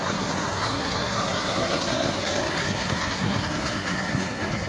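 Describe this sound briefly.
Engines of heavy harvesting machinery (tractor, mower and forage harvester) running steadily.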